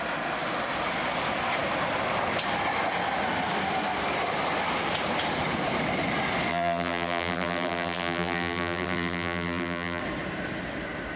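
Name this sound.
train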